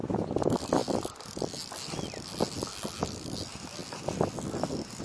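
Shimano Calcutta Conquest DC 200 baitcasting reel's drag clicking rapidly as a hooked bass takes line.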